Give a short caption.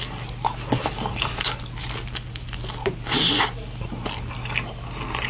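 Close-miked biting and chewing of crisp, griddled birria tacos, with irregular crunches and clicks throughout.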